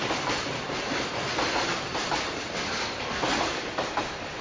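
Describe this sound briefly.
Container freight train wagons rolling steadily past: a continuous rumble of steel wheels on rail with a dense run of wheel knocks.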